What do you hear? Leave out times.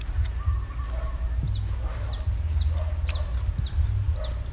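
Outdoor bird sounds.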